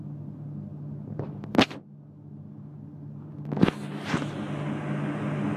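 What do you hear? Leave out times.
Electric commuter train pulling away: a steady low hum from its motors and roof equipment.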